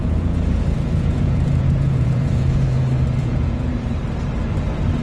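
ADL Enviro 400H hybrid double-decker bus on the move, heard from inside the upper deck: a steady low drivetrain and road rumble. A humming tone comes in about a second in and fades away around three seconds in.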